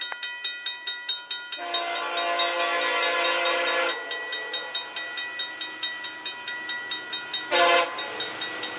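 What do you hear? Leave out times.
Horn of a VIA Rail GE P42DC passenger locomotive sounding the long-long-short-long grade-crossing signal as the train approaches, after a faint distant blast early on. The final long blast drops in pitch as the locomotive passes close by. Under it, a level-crossing signal bell dings steadily and rhythmically.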